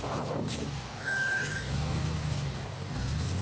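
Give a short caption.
Dodge Ram 2500 Power Wagon's 5.7-litre HEMI V8 running at low revs as the truck crawls over rough forest ground.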